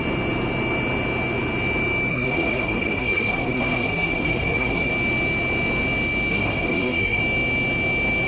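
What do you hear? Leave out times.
Airliner cabin sound while taxiing: the jet engines running steadily as an even hum with a constant high-pitched whine over it.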